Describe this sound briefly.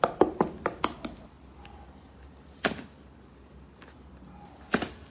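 Hands squishing slime: crunchy crackling and popping as a hand kneads pink slime mixed with white foam beads.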